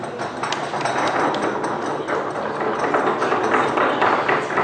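Audience applauding, many hand claps overlapping into a dense patter.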